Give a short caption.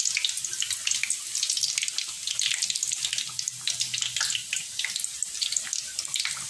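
Pork belly deep-frying in hot oil in a wok.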